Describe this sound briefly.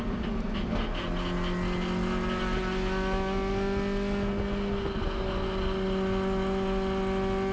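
Toyota AE86 Corolla's 4A-GE four-cylinder engine pulling hard on track, its pitch climbing slowly and steadily.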